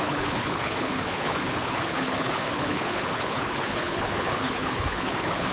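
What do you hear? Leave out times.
A waterfall's water rushing steadily.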